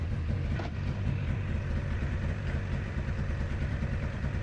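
Two-cylinder two-stroke Rotax engine of a 1997 Lynx G-type Enduro 500 snowmobile running steadily at idle, just started after its carburettors were cleaned and air was bled from the fuel lines.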